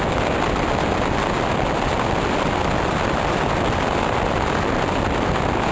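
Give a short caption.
Steady rushing noise of a passenger train running at speed, heard from on board by the side window.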